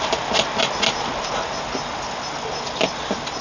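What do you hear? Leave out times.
Fingernails picking and scratching at packing tape on a cardboard box.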